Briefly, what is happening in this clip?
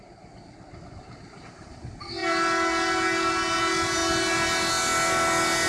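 Air horn of a WDM-2 diesel locomotive.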